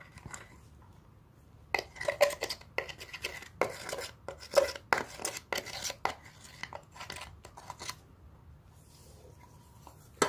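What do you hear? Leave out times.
Slime being squeezed and worked by hand, giving irregular sticky clicks, pops and crackles.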